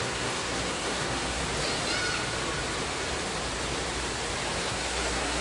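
Steady rushing of an indoor waterfall, with a faint short high chirp about one and a half seconds in.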